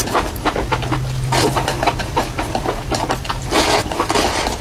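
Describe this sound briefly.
A person eating close to the microphone: wet chewing and slurping of a spicy chilli-and-garlic dish, with breaths drawn in between mouthfuls. Many sharp mouth clicks come at irregular intervals.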